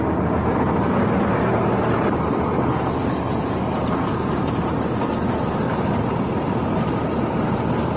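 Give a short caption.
Fire engine's engine running steadily, under a dense rushing noise.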